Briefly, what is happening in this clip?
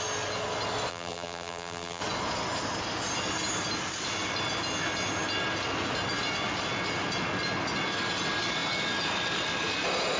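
Freight train of autorack cars rolling past on a curve, steel wheels squealing and clacking over the rail.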